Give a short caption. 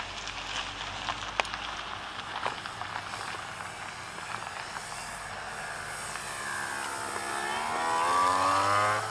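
Electric motor of a scratch-built Shorts Mussel model aircraft in flight, its loose bearing giving it an unusual rough sound.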